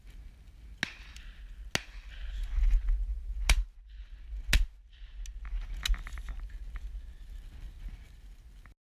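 Shotgun shots at driven pheasants: two quieter shots, then two loud ones about a second apart, with a quick clatter of clicks shortly after. Low wind rumble on the microphone lies under it all, and the sound drops out briefly near the end.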